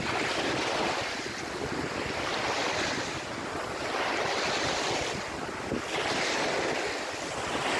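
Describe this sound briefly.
Small waves breaking and washing up a sandy beach.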